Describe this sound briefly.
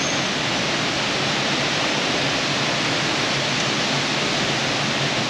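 Waterfall and river rushing below: a steady, even hiss of falling and flowing water.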